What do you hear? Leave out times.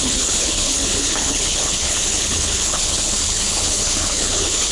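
Steady hiss of a thin waterfall spilling down a rock face.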